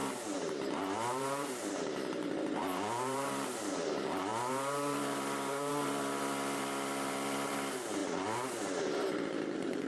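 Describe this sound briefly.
STIHL FS55R string trimmer's small two-stroke engine, pull-started with the spark arrester screen removed from its muffler.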